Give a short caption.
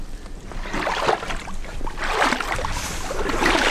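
A person wading through shallow water and stepping up onto the bank through dry grass.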